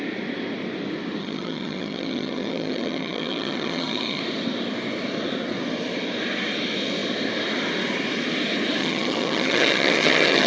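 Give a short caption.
Pilatus PC-12 single-engine turboprop taking off.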